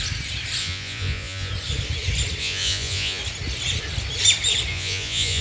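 Many small birds chirping and calling together in a busy morning chorus, short overlapping calls with no pause, over a low steady rumble.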